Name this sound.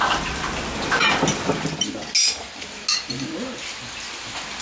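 pouring tea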